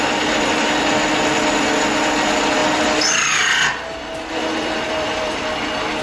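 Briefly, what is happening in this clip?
Bernardo metal lathe turning steel, its spindle and motor running with a steady hum as the tool cuts.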